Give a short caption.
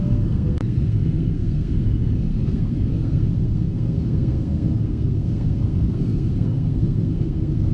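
Steady low rumble of airliner cabin noise inside a Boeing 747-8 in flight: airflow over the fuselage and its GEnx-2B engines running.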